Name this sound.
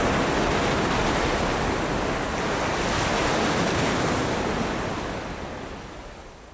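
noise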